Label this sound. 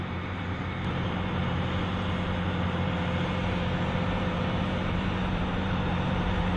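tractor engine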